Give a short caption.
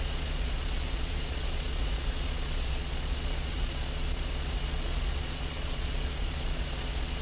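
Steady hiss with a low hum underneath and no other sound, the noise floor of an old film-to-video transfer.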